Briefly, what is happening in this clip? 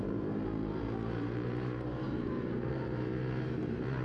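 Motorcycle engine running at speed, its pitch shifting up and down with the throttle, over steady road and wind noise.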